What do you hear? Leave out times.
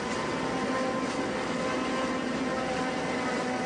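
Engine of farm machinery running steadily with a constant hum.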